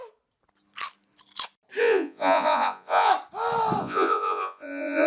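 A few sharp crunchy bites in the first second and a half, spaced roughly half a second to a second apart. Then, from about two seconds in, a man's drawn-out wordless voice rises and falls in pitch, ending in steady held tones.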